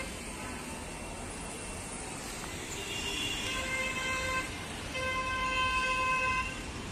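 Busy road traffic rumbling steadily, with vehicle horns honking: a short toot at the start, then two long honks about two and a half and four and a half seconds in.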